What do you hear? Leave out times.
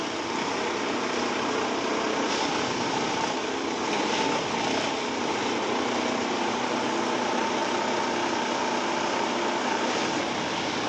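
Plasser Duomatic track tamping machine at work: its engine and hydraulics run loud and steady with a humming tone while the vibrating tamping tines work the stone ballast under the sleepers.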